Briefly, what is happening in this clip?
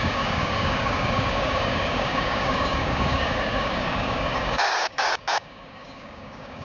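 Diesel-hauled CSX intermodal freight train running on the rails: a steady rumble with a thin squealing wheel tone on the curve.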